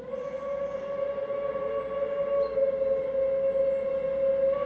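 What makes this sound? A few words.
train whistle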